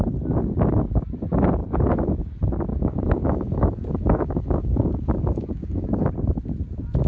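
Wind buffeting the microphone: a loud, gusting rumble that rises and falls unevenly.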